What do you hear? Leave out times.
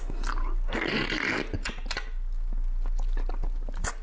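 Close-up chewing and crunching as a person bites into and eats a crab, its shell and legs cracking between the teeth in irregular bursts, over a low steady mains hum.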